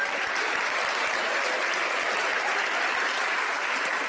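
Live audience applauding steadily, a dense patter of many hands clapping in response to a comedian's punchline.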